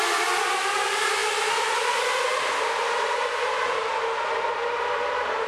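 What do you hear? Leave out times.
2013 Formula 1 cars' 2.4-litre naturally aspirated V8 engines screaming at high revs as they run past.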